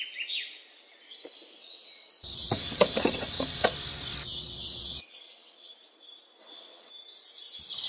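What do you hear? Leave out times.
Nature ambience of chirping birds and a dense, steady insect buzz like crickets, cutting in and out abruptly a few times.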